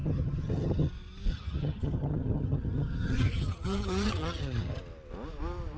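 1/5-scale RC buggy's 26cc long-block two-stroke engine revving, its pitch rising and falling in quick swoops from about two seconds in as the throttle is worked. A low rumble on the microphone runs underneath.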